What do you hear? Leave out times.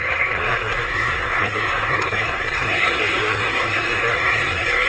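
Porsche 944 race car's four-cylinder engine running hard under racing load, heard loud from inside the stripped cabin, its pitch rising and dropping repeatedly as it accelerates and shifts.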